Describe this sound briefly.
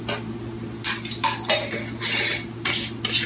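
Light clinks and taps of a plastic measuring spoon and a small glass jar against a glass mixing bowl as sauce is measured into ground-meat stuffing.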